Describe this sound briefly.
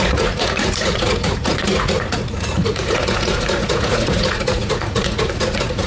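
Metal balloon whisk beating eggs into creamed butter and sugar in a glass mixing bowl: fast, continuous clicking and scraping of the wires against the glass.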